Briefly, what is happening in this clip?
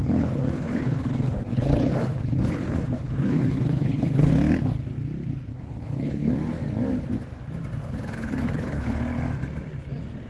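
Enduro dirt bike engines revving and easing off as several bikes pass in turn, pitch rising and falling.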